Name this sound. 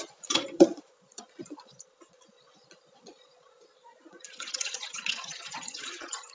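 pouring batter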